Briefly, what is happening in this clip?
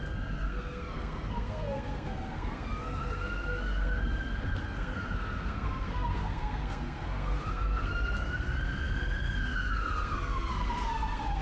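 Emergency vehicle siren in a slow wail.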